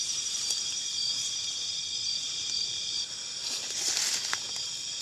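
Crickets and other night insects trilling steadily in several high pitches, with footsteps swishing and rustling through tall grass, loudest about four seconds in.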